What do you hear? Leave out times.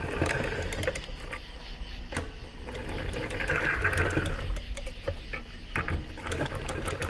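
Hand ratchet clicking in quick runs, with small metal clicks, as the retaining-plate bolts on a 4L60 transmission valve body are tightened by feel to about 100 inch pounds.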